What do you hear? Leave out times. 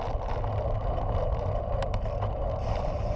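Mountain bike rolling along a dirt road at speed: wind rushing over the handlebar-mounted camera's microphone, mixed with the tyres' rumble on the dirt, a loud, steady noise.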